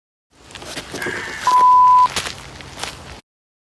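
A single flat, steady beep about half a second long, an edited-in bleep tone, heard over faint clatter of metal dirt bike parts being handled on plywood. The sound cuts to dead silence near the end.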